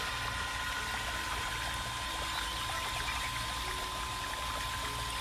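Miniature motor-driven water pump running with a steady high whine, while its stream of water pours and splashes into a small pool.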